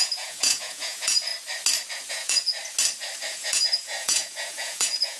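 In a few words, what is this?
model steam hammer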